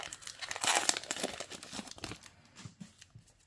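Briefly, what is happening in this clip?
Foil booster-pack wrapper crinkling and tearing as it is ripped open along its crimped top.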